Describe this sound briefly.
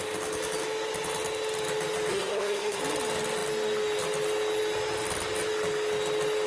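Electric kitchen mixer running steadily, mixing a cream with dissolved gelatin.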